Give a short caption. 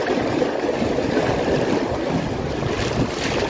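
Strong wind buffeting the microphone over a choppy sea, with waves washing against the breakwater, a steady rushing noise.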